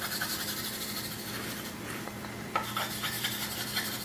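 White chalk scratching on a chalkboard as a zigzag line is drawn in quick back-and-forth strokes; soft and raspy.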